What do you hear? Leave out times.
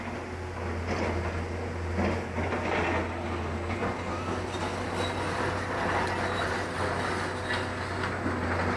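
Heavy machinery and engines running steadily.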